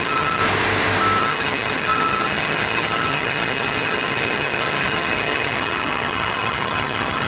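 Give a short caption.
SDLG wheel loader running.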